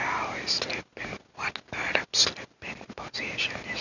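A person whispering in short breathy phrases.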